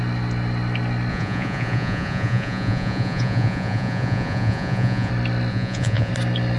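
Steady low electrical hum of an aquarium pump, with three sharp clicks a little over five and a half seconds in.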